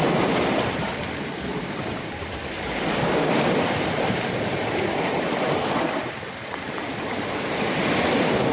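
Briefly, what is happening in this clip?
Sea waves washing in.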